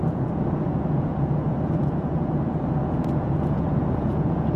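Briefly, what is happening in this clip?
Steady cabin noise inside a Boeing 737 airliner in flight: the jet engines and rushing airflow make an unbroken drone with a low, constant hum.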